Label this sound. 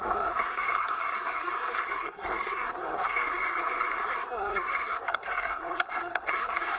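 belt sander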